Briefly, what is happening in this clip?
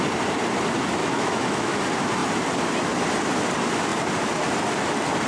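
Steady rush of breaking surf and foaming whitewater.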